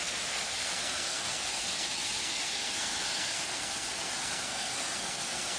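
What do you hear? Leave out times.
Waterfall pouring down a granite rock face into a deep plunge pool: a steady rushing hiss of falling water with little low rumble.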